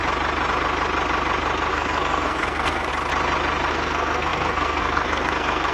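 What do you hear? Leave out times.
Tractor engine running steadily at idle, with a fast, even chugging.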